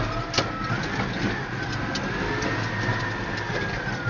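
Massey Ferguson 5455 tractor's diesel engine running, heard from inside the cab, with a thin high whine that rises about a second in and eases down near the end. A sharp knock sounds at the very start and another just after half a second.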